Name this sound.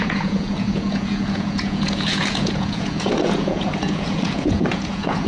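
monkey eating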